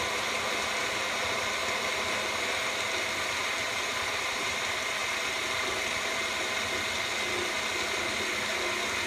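Magic Bullet personal blender running steadily, its blades churning a fruit-and-yogurt smoothie in the upturned cup: an even whir over a constant low hum.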